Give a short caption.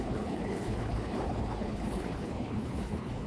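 A train passing on the elevated concrete viaduct overhead.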